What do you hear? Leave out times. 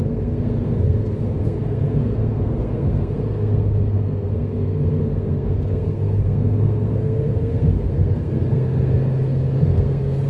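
Car engine and tyre noise heard from inside the cabin while driving.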